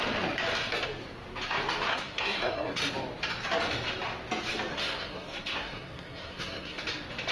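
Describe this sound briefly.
Busy cafeteria din: many voices chattering at once, mixed with frequent clatter of dishes, trays and cutlery, over a steady low hum.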